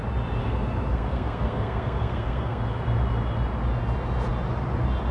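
Steady low rumble and hiss of outdoor background noise, with no distinct event.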